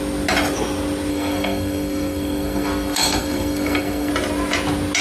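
Metal ladle clinking against the inside of a pressure cooker pot while stirring soup: a few scattered sharp clicks, two of them louder, over a steady low hum.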